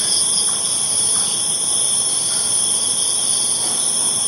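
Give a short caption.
Night insect chorus: crickets and other insects keep up a steady, high-pitched continuous trill.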